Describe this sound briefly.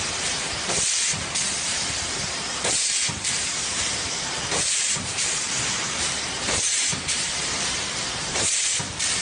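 Short blasts of compressed air hissing from a hand-held hose nozzle.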